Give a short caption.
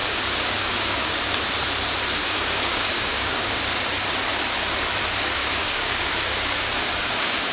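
Steady rushing of a waterfall: an even hiss with a low rumble underneath, unchanging.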